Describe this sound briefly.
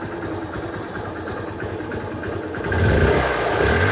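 Hero Honda Hunk's single-cylinder four-stroke engine idling.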